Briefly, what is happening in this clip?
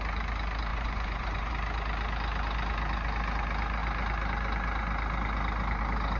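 Scania Irizar coach's rear-mounted diesel engine idling steadily.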